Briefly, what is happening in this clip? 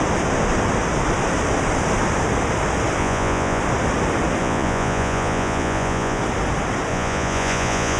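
Ocean surf: low waves breaking and washing up a flat sandy beach, heard as a steady rushing hiss with no single crash standing out.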